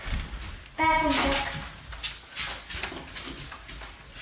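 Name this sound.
voice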